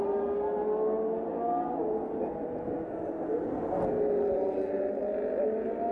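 Formula 1 cars' 1.6-litre turbocharged V6 engines running past on a wet circuit, several engine notes overlapping and slowly rising and falling in pitch as cars pass and change speed.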